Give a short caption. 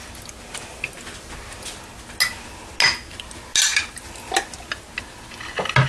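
A metal spoon clinking against a glass jar while scooping out marinated artichoke hearts: about a dozen sharp clinks and taps at irregular intervals.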